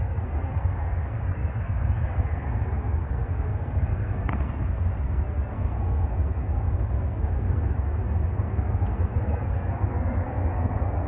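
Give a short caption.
Twin-engine jet airliner climbing out just after lift-off, its engines at takeoff power giving a steady, loud rumble.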